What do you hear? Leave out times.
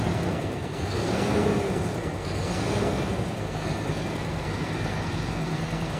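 Scania P230 truck's diesel engine running as the lorry is driven.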